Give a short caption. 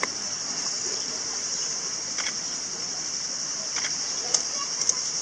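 Steady high-pitched drone of a cicada chorus, with faint voices in the background and a few light clicks.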